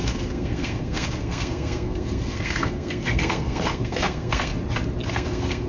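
Sea salt rattling inside its container as it is shaken over raw ground beef, in a steady run of quick, uneven shakes.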